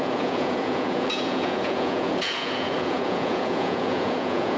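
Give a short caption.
Workshop machinery running with a loud, steady din, broken by about five sharp metal clanks as metal rods strike the moulds of the machine.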